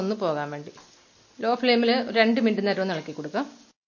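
Onions and spice powders sizzling in oil as they are stirred in a nonstick frying pan with a wooden spatula, under a woman's voice. The sound cuts off abruptly just before the end.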